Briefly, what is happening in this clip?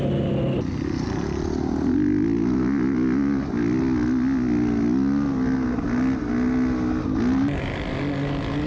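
Engines of a side-by-side UTV and dirt bikes running at speed, their pitch rising and falling with the throttle, with a high whine that climbs and drops. The sound changes abruptly several times.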